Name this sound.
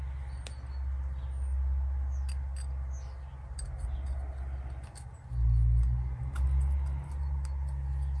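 piston ring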